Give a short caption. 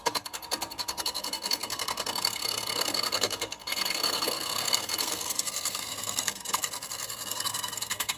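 A motor winding down with a falling whine.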